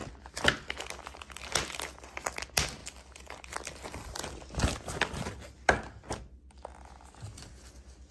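Clear plastic bag crinkling loudly as it is handled and opened and a cloth vest is pulled out of it; the crinkling dies away after about six and a half seconds.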